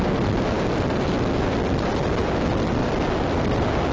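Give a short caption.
Steady rush of wind and road noise over the microphone of a camera mounted on a motorcycle at motorway speed.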